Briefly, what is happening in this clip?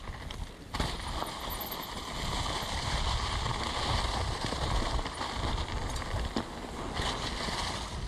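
Mountain bike tyres rolling fast over a dirt trail strewn with dry fallen leaves, with wind rumbling on the action camera's microphone.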